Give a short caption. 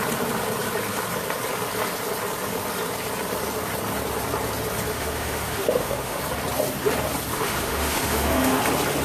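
Water running and splashing into a plastic bucket.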